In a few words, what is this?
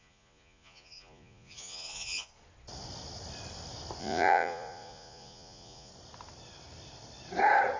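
maned wolf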